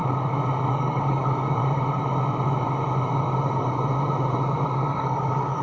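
Chinese diesel air heater running steadily near full heat, its exhaust without a muffler: an even rush of fan air and burner over a steady low hum.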